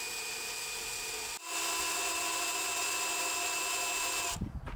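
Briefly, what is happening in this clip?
Cordless drill boring 3/16-inch pilot holes through the camper box's metal side wall.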